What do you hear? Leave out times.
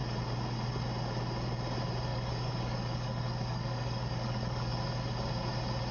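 Steady motor and rotor noise of an aircraft heard from on board: a constant low hum with a thin high whine.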